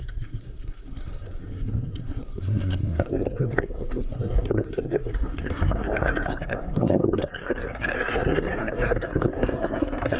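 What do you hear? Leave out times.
Underwater sound through an action camera's housing on a breath-hold spearfishing dive: low rumbling water noise with scattered clicks and ticks.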